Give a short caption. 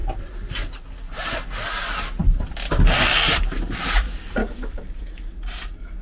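Knocks and clatter of tools and parts being handled.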